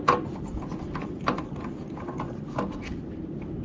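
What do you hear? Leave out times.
Hand screwdriver turning out the back-panel screws of a Synology DS1621+ NAS: scattered light clicks and taps of the bit on the screws and case, irregular like typing, over a steady low hum.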